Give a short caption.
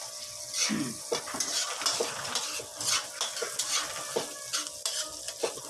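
Chopped ingredients sizzling in hot oil in a wok, stirred with a metal spatula that scrapes and clinks against the pan in repeated short strokes.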